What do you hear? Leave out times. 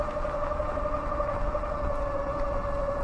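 Sur-Ron X electric dirt bike on the move: its motor and drivetrain give a steady high whine, wavering only slightly in pitch, over a low rumble of tyres on the dirt road and wind.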